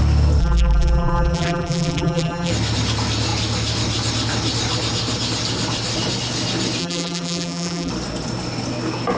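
Kitchen tap running, its stream of water splashing over hands and into a stainless steel sink, with one short click near the end.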